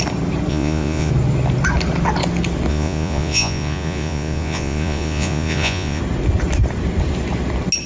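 A metal spoon clinks lightly against a ceramic bowl a few times as food is scooped, with a close pair of clinks near the end, while a baby monkey chews softly.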